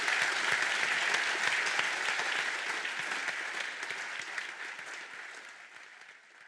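Audience applauding, a dense steady clapping that holds for about five seconds and then fades away gradually toward the end.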